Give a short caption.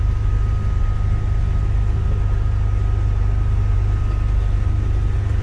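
Coach bus driving, heard from the driver's seat: a steady low engine and road drone.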